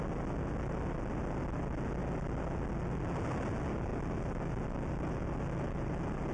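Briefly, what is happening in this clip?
Piston engine and propeller of a high-wing light aircraft, droning steadily, heard loud inside the cabin with wind rush over the airframe.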